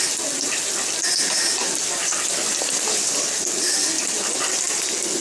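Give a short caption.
Food sizzling gently in hot oil in a metal pan, with scattered light clicks of tongs turning the pieces.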